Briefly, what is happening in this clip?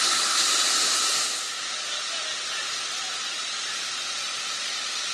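Floodwater rushing and gushing over a metal drain grate beside a sandbag wall: a steady rushing noise.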